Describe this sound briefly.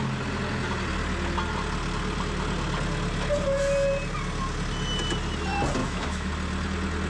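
Caterpillar backhoe loader's diesel engine running steadily under the operator's seat as the machine is driven, its note shifting a couple of times.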